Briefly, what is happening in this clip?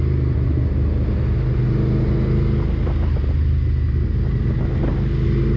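Motorcycle engine running steadily while riding.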